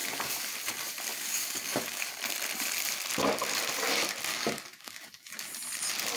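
Plastic bag rustling and crinkling as hands rummage inside it and pull out an item in plastic packaging, with one sharp knock a little past halfway.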